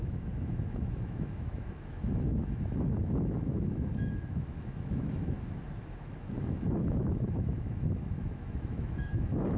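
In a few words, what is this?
wind noise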